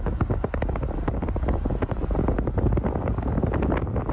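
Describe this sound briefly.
Wind buffeting the microphone from a moving truck, a loud, gusting rush with road noise underneath.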